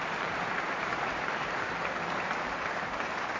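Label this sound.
audience applause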